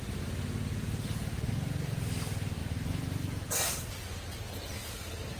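A motor vehicle engine running close by, its low hum swelling over the first few seconds and then easing off. A short, sharp hiss cuts in about halfway through.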